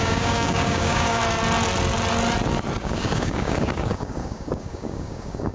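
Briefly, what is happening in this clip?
RC Logger NovaX 350 quadcopter's electric motors and propellers whirring steadily close to the onboard camera, with wind on the microphone.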